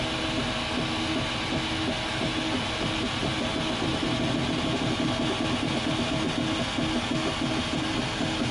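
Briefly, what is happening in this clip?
Ultimaker 2+ 3D printer printing: its stepper motors hum in short tones that keep shifting in pitch as the print head moves, over a steady whir.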